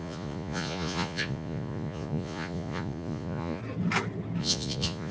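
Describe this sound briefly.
Scattered small clicks, scratches and rustles of pens and paper as a group writes on note cards, over a steady low hum.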